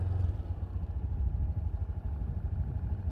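Strong wind buffeting the microphone: a heavy, fluttering low rumble, with an engine running underneath it. A man's voice starts near the end.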